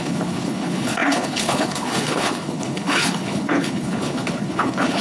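Scattered light knocks of knives on wooden cutting boards, and a plastic bag crinkling briefly near the end.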